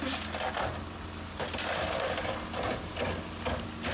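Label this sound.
earthmoving machine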